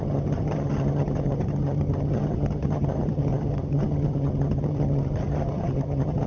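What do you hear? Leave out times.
Kawasaki ER-5's parallel-twin engine running steadily at road speed through a short, loud Delkevic Mini slip-on exhaust, heard from a tank-mounted camera with wind buffeting the microphone.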